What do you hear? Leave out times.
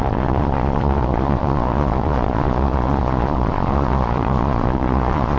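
Steady rush of wind and road noise from a car driving at speed, heard through a hood-mounted camera's microphone, even and unbroken throughout.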